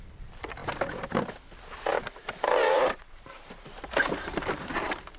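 Hand-built wooden manual hay baler creaking and clicking as its lever is pressed down to compress the hay, with a longer, louder creak about two and a half seconds in. Field insects chirp steadily behind it.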